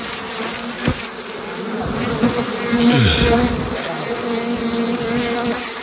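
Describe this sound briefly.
Wild honeybees buzzing in a steady swarm around a freshly opened nest.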